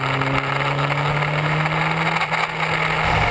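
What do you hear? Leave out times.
Motorcycle engine running at road speed, heard from a camera mounted on the bike, with a steady hiss of wind and road noise.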